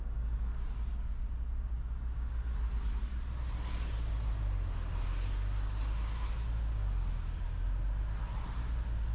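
Road noise of a moving camper van: a steady low rumble of engine and tyres, with several swells of hiss from tyres on the wet road.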